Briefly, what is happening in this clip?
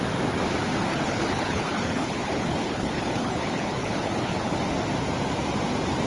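Sea surf breaking and washing up a sandy beach, a steady, unbroken rush.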